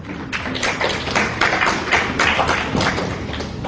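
Scattered audience applause from a smallish crowd, with separate claps audible. It starts about half a second in and dies away near the end.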